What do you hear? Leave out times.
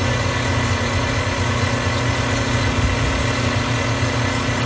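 Manual lathe running under power during single-point thread cutting on a shoulder bolt: a steady motor and gear hum with a thin high whine.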